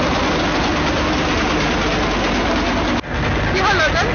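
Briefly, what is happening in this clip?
A boat's engine running steadily, heard from on board.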